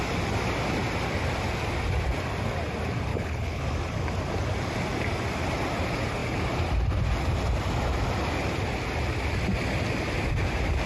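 Small waves lapping and washing onto a sandy shore as a steady surf hiss, with wind buffeting the microphone in gusts, most strongly about halfway through and again near the end.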